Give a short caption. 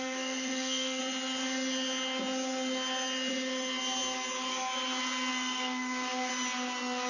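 Makita orbital palm sander running steadily against the edge of a pine board, a constant hum with a high whine, rounding over the board's corner.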